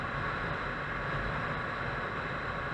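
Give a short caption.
Motorcycle on the move at a steady speed: constant wind and road rush on the action camera's microphone, with the engine running evenly underneath.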